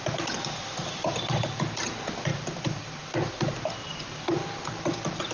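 Computer keyboard typing: faint, irregular key clicks in quick runs with short pauses.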